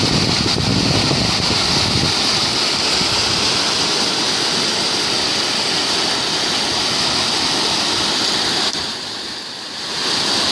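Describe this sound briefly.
A river in spate rushing as white water past a concrete bridge, a steady loud rush of floodwater.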